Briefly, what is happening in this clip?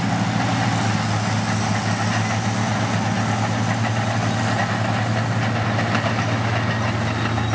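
Heavy diesel engine of a Komatsu bulldozer running steadily, a low drone over a wide mechanical noise.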